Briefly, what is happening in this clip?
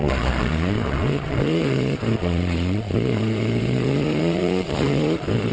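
Drift car engine revving hard, its pitch climbing and dropping again and again as the car accelerates, shifts and slides, with tyre squeal.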